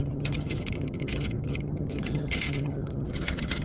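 Pliers and a crankbait's metal treble hooks clicking and rattling as the hooks are worked out of a fish's mouth, a rapid scatter of small sharp clicks that gets busier near the end, over a steady low background noise.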